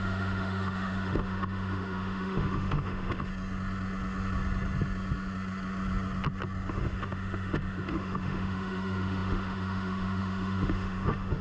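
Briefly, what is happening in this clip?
A small open motorboat's engine running steadily under way, a constant low drone, with water and wind rushing past the hull and a few light knocks.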